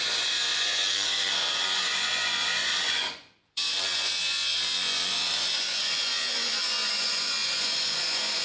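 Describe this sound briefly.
Angle grinder cutting metal, its motor pitch wavering under load.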